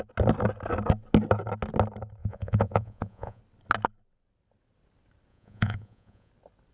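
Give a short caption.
Rapid clicks and scraping knocks underwater, heard through the camera housing as a blue crab picks and pulls at a mesh bait bag; a dull low hum swells with each run of contact.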